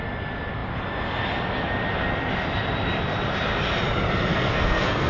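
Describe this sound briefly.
Airliner passing close by.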